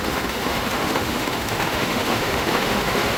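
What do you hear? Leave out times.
Heavy rain pelting a concrete rooftop, with runoff pouring off a roof edge and splashing down.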